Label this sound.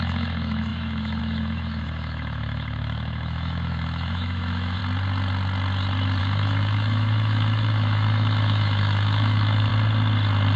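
tractor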